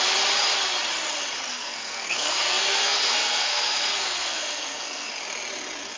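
Worx WG309 corded electric chainsaw motor and chain drive running under the trigger on a test run, after a replacement for its stripped large drive gear and bearing. It spins up again with a rising whine about two seconds in, then gradually winds down and fades toward the end.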